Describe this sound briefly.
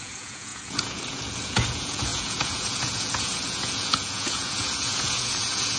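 Stir-fried pork, rice and two eggs sizzling in a frying pan.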